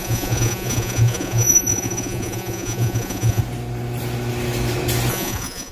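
Electric overhead garage door opener running with a steady motor hum as the door rises, then stopping just before the end. A brief high-pitched squeak comes about one and a half seconds in and is the loudest sound.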